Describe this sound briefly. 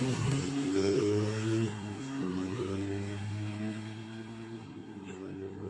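Motorcycle pulling away.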